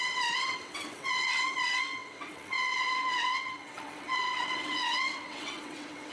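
Slow-moving freight cars rolling past with repeated high, wavering wheel squeals. Each squeal lasts under a second and comes back about every second and a half; the squeals give way to a lower steady ringing tone over the rolling noise near the end.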